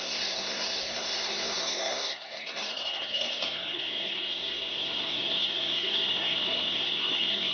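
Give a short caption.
Steinschneider 350 wet stone saw, an electric saw with a water-cooled diamond blade, running with a steady high whine.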